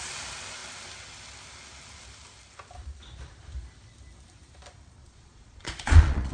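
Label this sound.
waffle iron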